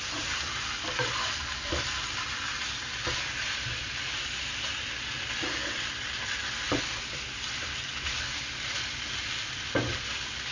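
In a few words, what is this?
frying pan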